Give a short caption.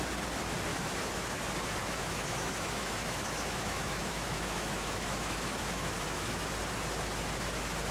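Steady rushing of flowing water, like a forest stream, holding an even level throughout.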